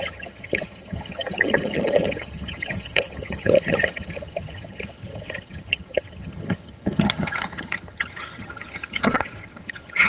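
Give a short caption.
Water sloshing and trickling in shifting, uneven surges around a camera held in the water.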